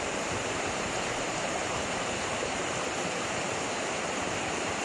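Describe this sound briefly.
Steady rushing of creek water.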